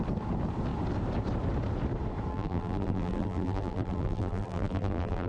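Wind buffeting the microphone on a fast-running motorboat, over the rush of spray and water along the hull: a loud, steady, deep rushing noise.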